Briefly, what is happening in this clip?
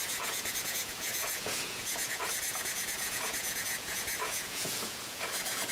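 Tombow Mono 100 B-grade graphite pencil writing cursive on paper: a faint, continuous scratching that swells and fades with each stroke, with small ticks where the point touches down and lifts.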